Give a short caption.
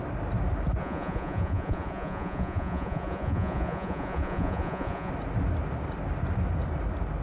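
Strong storm wind gusting against a car and the microphone, a low rumble with irregular thumps and buffets, over torrential rain hissing on the windshield.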